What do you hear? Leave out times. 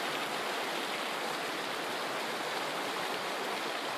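Heavy rain falling on a corrugated metal roof and pouring off its edge in a sheet of runoff: a loud, steady hiss.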